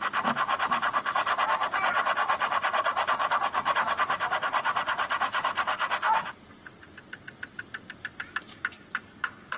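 A small whole spice being grated by hand on a stainless steel box grater: fast, even rasping strokes, about six a second, that stop about six seconds in. Fainter, sparser strokes follow until about nine seconds in.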